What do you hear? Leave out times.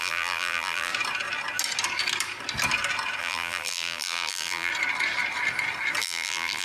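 Balls running down the tracks of a ball drop toy: a dense, continuous clatter of rapid clicks and rattles.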